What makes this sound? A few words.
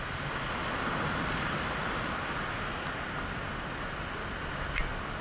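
surf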